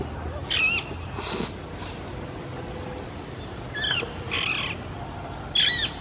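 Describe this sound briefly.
A flock of parakeets calling: short, high-pitched calls in clusters of a few, with quieter gaps between.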